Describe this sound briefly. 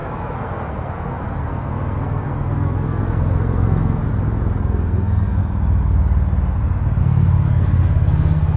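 Steady city road traffic: a continuous roar of cars passing.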